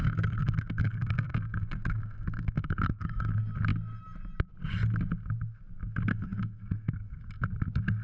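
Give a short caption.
Dense, irregular rattling and knocking from an action camera on a rotating boom mount on a mountain bike being ridden over rough trail, over a steady rumble and hum.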